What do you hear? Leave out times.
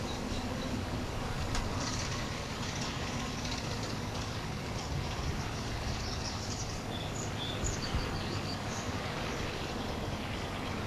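Kinner B-2 Sportwing in flight, its five-cylinder Kinner B-5 radial engine and propeller running steadily as the plane approaches.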